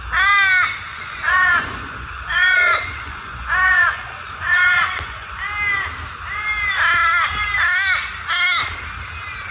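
A crow cawing repeatedly: about ten harsh calls, each under half a second long, coming roughly one a second.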